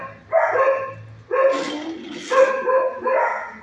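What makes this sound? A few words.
dog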